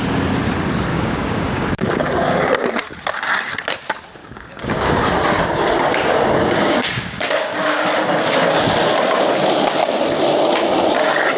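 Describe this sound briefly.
Skateboard wheels rolling over concrete and asphalt in a steady gritty rumble, broken now and then by sharp clacks of the board striking the ground.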